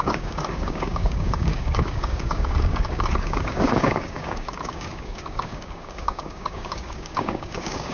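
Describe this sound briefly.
Enduro mountain bike riding fast down a dirt and leaf-litter singletrack: tyre noise on the dirt with frequent quick knocks and rattles from the bike over bumps, under a steady low wind rumble.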